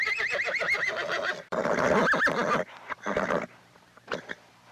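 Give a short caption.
Horse whinnying several times, the calls long and quavering with a wavering high pitch, with short gaps between them.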